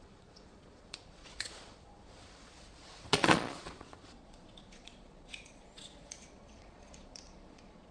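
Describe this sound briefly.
Hand tools clicking and clinking against the metal parts of a motorcycle being worked on with a screwdriver. The clicks come irregularly, with a few louder knocks spread through.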